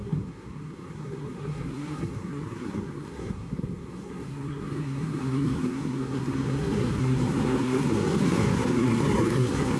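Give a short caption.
Gulf of Mexico surf washing in over a rock jetty, with wind buffeting the microphone.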